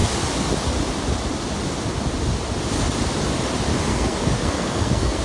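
Ocean surf breaking over rocks and washing up against a seawall, a steady rushing wash with a deep rumble, with wind buffeting the microphone.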